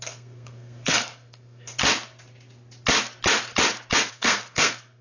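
CO2-powered MAC-11 style airsoft gun (G12 series) firing BBs on semi-auto: eight sharp shots, the first two about a second apart, then six in quicker succession, about three a second.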